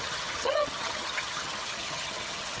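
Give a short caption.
Shallow mountain stream trickling and rushing over rocks, a steady hiss of running water.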